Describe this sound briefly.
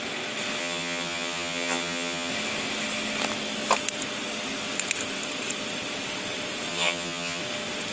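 Campfire in a steel fire pit crackling.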